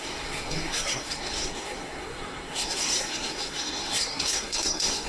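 Summit Racing professional flaring tool's T-handle feed screw being turned by hand, forming a flare on the end of a 3/8-inch hard fuel line: metal-on-metal squeaking and scraping in short, uneven strokes, with a sharp click about four and a half seconds in.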